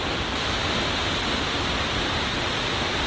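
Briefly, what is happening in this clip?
Steady rush of falling water from Seljalandsfoss waterfall.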